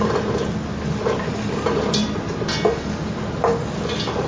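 Chopped nuts and floured dried fruit being pushed with a wooden spoon out of a glass bowl into a stainless steel mixer bowl: soft rustling of the falling mix with a few light clicks and taps of spoon and bowl.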